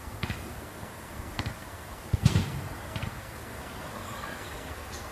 Bytów, Polska - szkoła, school
Dźwięki nagrane w ramach projektu: "Dźwiękohistorie. Badania nad pamięcią dźwiękową Kaszubów." The sounds recorded in the project: "Soundstories. Investigating sonic memory of Kashubians."